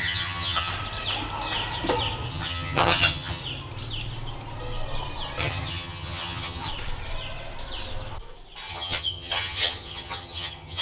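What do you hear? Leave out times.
Chickens calling: rapid, high peeping calls throughout.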